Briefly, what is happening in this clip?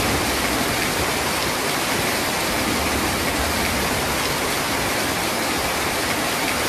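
Heavy rain falling in a steady, dense hiss.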